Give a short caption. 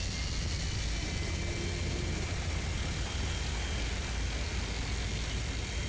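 Steady, loud mix of a sportfishing boat's engines running, water churning behind the stern, and wind buffeting the microphone.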